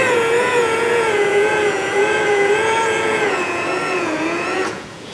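Electric drive of a model F-14's swing-wing mechanism whining as it sweeps the wing, its pitch wavering up and down; it cuts off suddenly about five seconds in.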